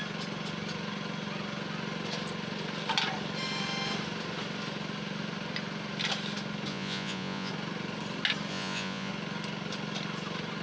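A steady low drone of a running motor, with a few sharp metal clinks and knocks as the cast steering gear box housing and its steel parts are handled and set down in a metal tray. One clink about three and a half seconds in rings briefly.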